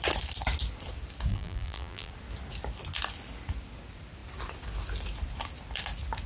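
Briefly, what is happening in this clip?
African grey parrot cracking and crunching seeds in its beak while rooting through a plastic bag of seed mix: faint, irregular cracks and rustles, with a few sharper, louder cracks, and crinkling of the plastic bag.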